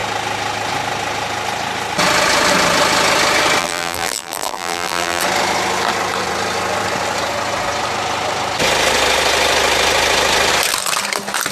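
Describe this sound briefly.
A car's engine idling while its tyre rolls over and crushes hard plastic toys.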